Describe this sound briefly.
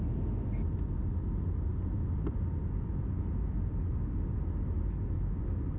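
Steady in-flight cabin noise of an Airbus A321neo, heard from a window seat over the wing as the airliner descends: a dense, even roar of airflow and engines, with a faint steady whine.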